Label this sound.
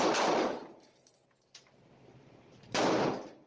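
pistol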